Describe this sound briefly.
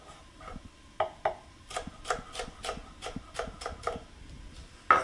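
Chef's knife slicing jalapeño peppers on a wooden cutting board.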